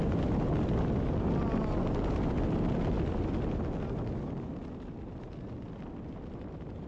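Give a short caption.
Wind rushing and buffeting over the microphone during a tandem parachute descent under an open canopy.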